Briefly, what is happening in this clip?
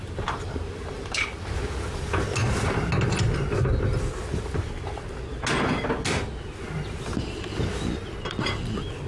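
Metal clicks and knocks of a socket and bar working the lug nuts on a car wheel.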